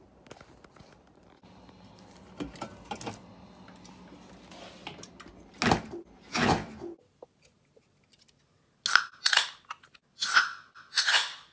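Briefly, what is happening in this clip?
Several sharp knocks and clicks of a jar being handled and opened.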